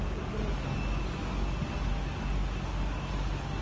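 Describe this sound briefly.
Steady engine rumble with a faint high whine, typical of the airside bus and vehicles idling at an airport terminal kerb, with faint voices of passengers.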